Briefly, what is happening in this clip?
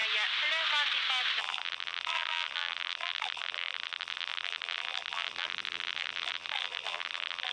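Air traffic control radio traffic: narrow-band, tinny voice transmissions that key on and off abruptly, several separate calls with short breaks between them.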